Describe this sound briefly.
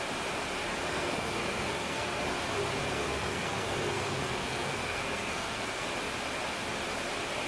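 Steady cabin noise inside a moving 2012 NABI 416.15 (40-SFW) transit bus, heard from near the rear. Its Cummins ISL9 diesel engine drones low under an even hiss of road and air noise, with a faint steady high whine.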